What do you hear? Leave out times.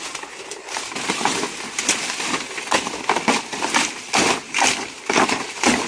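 Dong leaves and their stems rustling and crackling as they are gathered by hand in undergrowth, with many irregular sharp snaps.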